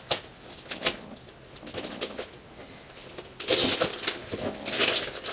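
Scissors cutting through packing tape on a paper-wrapped cardboard parcel: a few sharp snips and clicks, then a longer stretch of paper wrapping rustling and crackling about three and a half seconds in.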